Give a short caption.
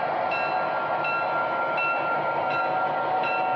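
MTH O-gauge model diesel locomotive sound system (Proto-Sound 3.0) playing a steady diesel engine drone over the rumble of the running train.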